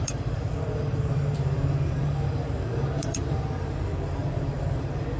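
Two quick double clicks, like a mouse button, about three seconds apart, over a steady low hum.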